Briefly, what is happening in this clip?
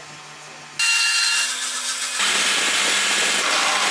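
Corded electric drill running in a series of short edited clips, the motor's steady whine starting and stopping abruptly at each cut.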